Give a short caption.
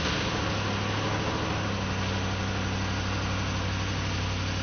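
A 2012 Chevy Caprice PPV's 6-litre LS V8, fitted with a larger camshaft and long-tube headers and running with its serpentine belt off, is cranked by the starter.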